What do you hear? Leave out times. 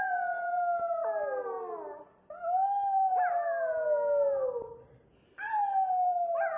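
A small dog howling: three long howls, each sliding down in pitch.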